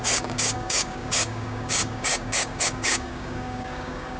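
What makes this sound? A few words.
aerosol spray can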